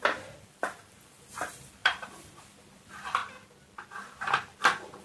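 Fluorescent tube being handled and its end pins pushed into the batten's plastic lampholders: a string of light, irregular clicks and taps of glass and plastic.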